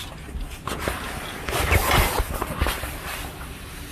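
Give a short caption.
Floor-length hotel curtains being pulled open by hand.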